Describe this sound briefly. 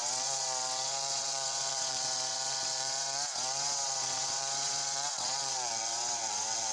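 Stihl MS 381 two-stroke chainsaw cutting into the base of a kapok tree trunk, the engine pitch wavering under load.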